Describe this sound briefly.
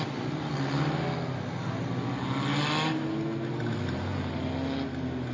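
Engines of several short-track race cars running together as the field circles the track, their pitches rising and falling as they pass.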